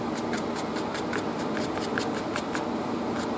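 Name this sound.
paintbrush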